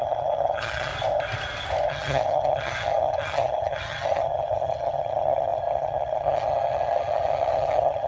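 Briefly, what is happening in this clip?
Huina 1569 remote-control toy bulldozer's electric motors and gearboxes whirring in short stop-start runs as it drives its tracks and works its blade and ripper.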